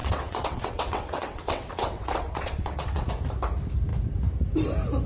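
A few people clapping unevenly by hand, the claps thinning out and stopping about three and a half seconds in. A short, louder burst of noise comes near the end.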